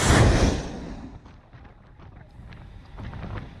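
M142 HIMARS rocket launch heard from on the launcher: a sudden loud blast of rocket exhaust that fades over about a second as the rocket leaves, trailing off into a low rumble.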